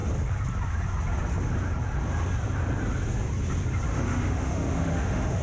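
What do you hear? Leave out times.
Heard from inside the cabin of a Ford Crown Victoria dirt-track race car: its V8 engine running hard and steady at racing speed, with a deep, continuous rumble and wind noise.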